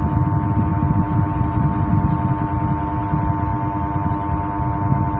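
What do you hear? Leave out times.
Electric fan motor running through a homemade AC speed controller, giving a steady electrical hum of several held tones over a low rumble of air. The builder puts the hum down to the controller being built without the 500 potentiometer and 10 resistor that would avoid it.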